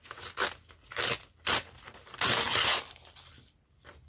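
Paper being torn by hand: a few short rips, then one longer, louder tear about two and a half seconds in.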